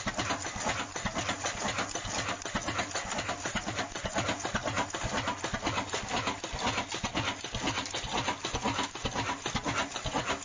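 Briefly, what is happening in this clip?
Ruston-type single-cylinder desi diesel engine running steadily under the sawmill, a rapid, even mechanical clatter that holds the same level throughout.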